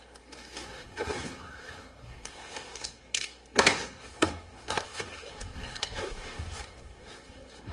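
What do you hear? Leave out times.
A cardboard shipping box being opened and its flaps and corrugated cardboard packing handled: scattered scrapes, rustles and taps.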